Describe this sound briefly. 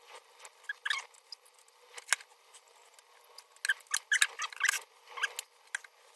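Hand tools and small metal parts clicking and clinking against an old Elna sewing machine as it is taken apart, in quick irregular taps.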